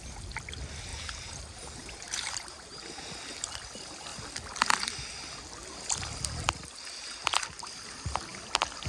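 Water sloshing and splashing as people wade waist-deep through shallow, muddy backwater, stirring it up to drive fish toward a net. Scattered sharp splashes sit over the wash, with low rumbling surges of water near the start and again about six seconds in.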